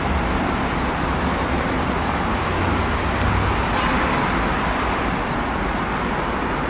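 Steady railway-station background noise: an even rumble with a low hum underneath, no distinct train event standing out.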